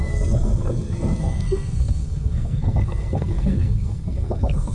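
Underwater hydrophone sound: a steady low rumble of moving water, with faint thin whistles and scattered clicks from beluga whales.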